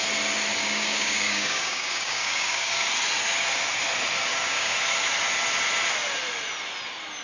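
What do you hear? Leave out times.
Upright bagless vacuum cleaner running over carpet, a steady rushing with a high whine, its low hum shifting as it is pushed back and forth.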